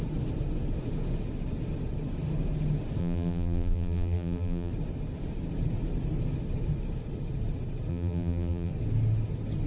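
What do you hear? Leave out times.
Steady low rumble of a vehicle driving along a snow-covered road in a blizzard, with a faint engine hum underneath.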